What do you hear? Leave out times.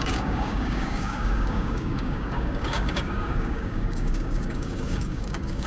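Clicks and clunks of a cake vending machine dispensing a canned cake and of its clear plastic pickup-chute flap being handled.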